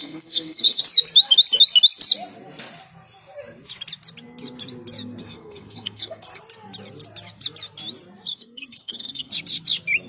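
White-eye (pleci) singing a loud, fast run of high, sharp chirps for about three seconds. After a short pause, softer chirping resumes and keeps going.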